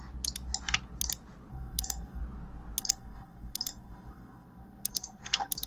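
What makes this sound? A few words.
computer mouse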